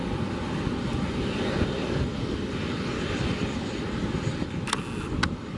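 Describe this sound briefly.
Boeing 737-500's CFM56 jet engines running, a steady heavy rumble as the airliner rolls out along the runway after landing.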